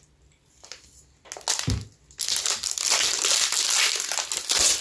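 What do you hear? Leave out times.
A 2021-22 Upper Deck CHL Hockey foil card-pack wrapper crinkling as it is torn open and the cards are pulled out. A few light handling clicks come first.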